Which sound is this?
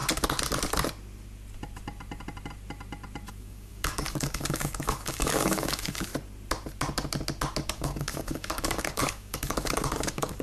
Macbook Keyboard
Macbook Pro Keyboard
computer, keys